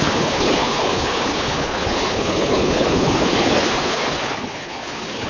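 Sea surf breaking and washing up the sand at the water's edge, a dense rushing wash with wind buffeting the microphone. The wash eases briefly near the end before the next wave comes in.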